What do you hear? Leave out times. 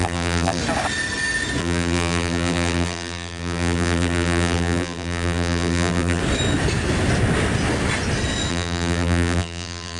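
Freight train of covered hoppers and flatcars rolling past close by. A steady rumble and clatter of steel wheels on rail dips briefly a few times, with faint high wheel squeal at times.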